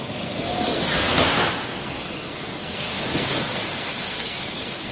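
Ocean surf washing over a pebbly shoreline, a steady hiss of water with one louder surge about one and a half seconds in.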